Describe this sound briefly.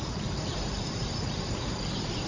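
Steady high-pitched chorus of insects, with a low rumble underneath and a few dull thumps.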